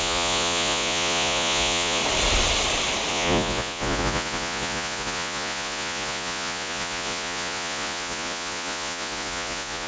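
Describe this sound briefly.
Two small firework fountains burning side by side, giving a steady, loud hiss of spraying sparks.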